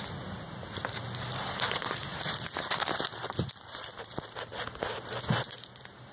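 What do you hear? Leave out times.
Small dog scuffling with a plush toy on carpet.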